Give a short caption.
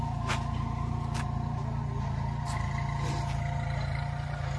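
Kubota B2441 compact tractor's three-cylinder diesel engine running steadily under load as it pulls a tined implement and a dragged plank across a field, with a few short clicks.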